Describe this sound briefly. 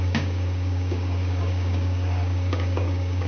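A spoon clinking against a metal cooking pot as soup is stirred continuously while cornflour thickens it: a handful of scattered clinks.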